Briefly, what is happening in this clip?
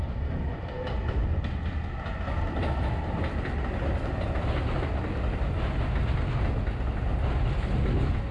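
R142/A subway train running on the elevated line with a heavy low rumble.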